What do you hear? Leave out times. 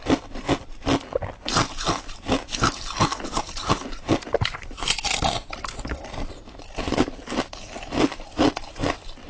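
Ice being bitten and crunched.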